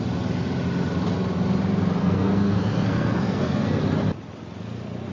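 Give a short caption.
Race escort motorcycles and vehicles going by on the road, engines rising in pitch as they approach and falling as they pass.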